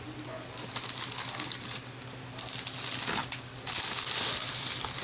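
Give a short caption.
Plastic packaging being torn and handled: a courier pouch ripped open and a bubble-wrapped package pulled out.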